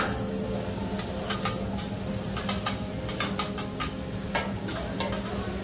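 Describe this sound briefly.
Metal spatulas scraping and clacking irregularly on a Mongolian barbecue flat-top griddle while beef and vegetables sizzle on the hot steel. A steady low hum runs underneath.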